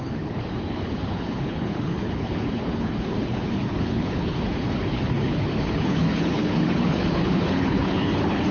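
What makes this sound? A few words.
electric locomotive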